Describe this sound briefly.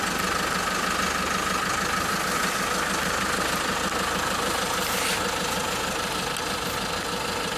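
Steady rain with a car engine idling underneath.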